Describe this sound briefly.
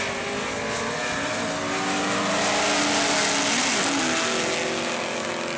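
Two drag-racing engines, a VW Beetle's air-cooled flat-four and a pickup's engine, at full throttle accelerating down the strip, rising in pitch.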